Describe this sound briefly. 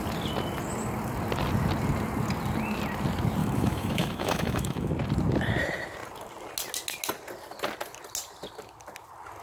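Bicycle ride on tarmac.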